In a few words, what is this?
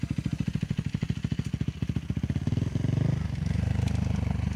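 motorcycle engine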